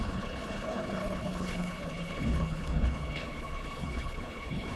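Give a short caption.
Interior of a Seoul Metro Line 9 subway car in motion.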